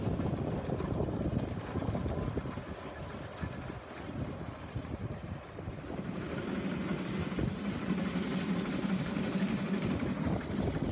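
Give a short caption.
Narrow-gauge steam locomotives working past at close range, with the clatter of rods and wheels on the rails, in several clips one after another.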